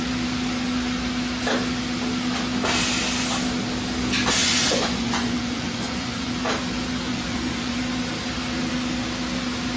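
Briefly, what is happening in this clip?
Sharp SV-4328SX CNC vertical machining center running with its table traversing: a steady hum, scattered light clicks, and several short bursts of hiss.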